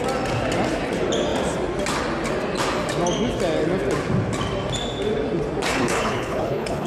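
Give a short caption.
Badminton rackets striking a shuttlecock in sharp, irregular hits, with court shoes squeaking on a hardwood gym floor, all echoing in a large hall.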